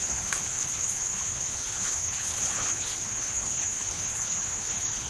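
Steady high-pitched insect trill, unbroken, with a single faint click about half a second in.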